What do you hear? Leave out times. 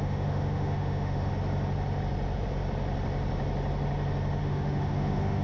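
Piper Warrior II's four-cylinder Lycoming O-320 engine and propeller droning steadily, heard from inside the cockpit on final approach.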